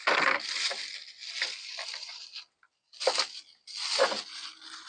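Thin plastic shopping bag crinkling and rustling as blister-packed toy cars are handled and pulled out of it, in three irregular bursts, the first and loudest about half a second in.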